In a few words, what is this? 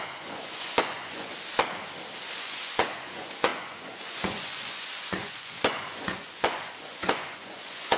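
fireworks cake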